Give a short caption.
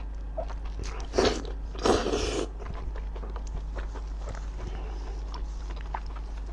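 Close-miked eating of sauce-coated sheep tripe.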